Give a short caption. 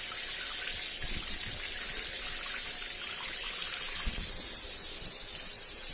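Waterfall rushing over boulders.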